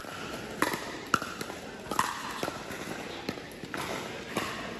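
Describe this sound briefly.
Pickleball rally: paddles striking a hard plastic ball and the ball bouncing on the court, about ten sharp pocks spaced irregularly, a few with a short ringing ping. The hits echo in a large indoor hall.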